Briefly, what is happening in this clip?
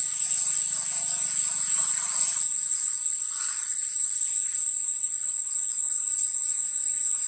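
Steady high-pitched drone of insects singing, with a few faint brief rustling noises over it.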